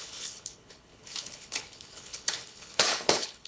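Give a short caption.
Cardboard packaging being handled and opened: intermittent rustling and scraping, with a few sharper knocks.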